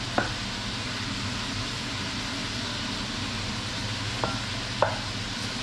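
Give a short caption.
Knife chopping on a cutting board as a white onion is finely diced.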